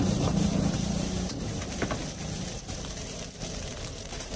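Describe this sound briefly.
Fried rice stir-frying in an iron wok over a gas flame: a steady burner roar and sizzle, with repeated scrapes and clinks of a metal ladle against the wok.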